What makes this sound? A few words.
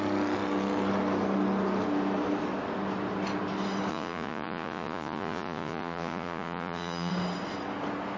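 freight train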